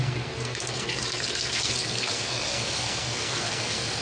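Ground pork cooking in a little water in a wok, the water being boiled off: a scatter of small pops over the first couple of seconds settles into a steady bubbling hiss.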